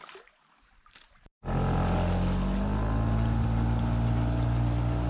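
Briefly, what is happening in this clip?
Small outboard motor running steadily at speed, pushing the boat upriver against the current, with water rushing along the hull.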